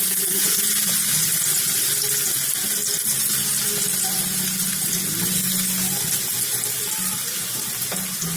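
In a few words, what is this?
frying food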